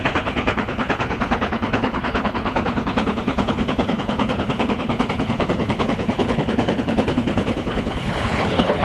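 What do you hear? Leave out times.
Steam locomotive working hard at the head of a freight train, its exhaust beats coming fast and heavy as it approaches.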